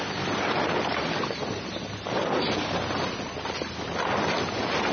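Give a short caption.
Forest insects keep up a steady high-pitched drone. Over it come scattered footsteps and rustling.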